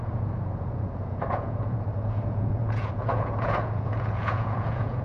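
Komatsu excavator's diesel engine running steadily as the machine tears into a house roof, with sharp cracks and crashes of breaking roofing and timber: one about a second in, then a cluster from about two and a half to four seconds in.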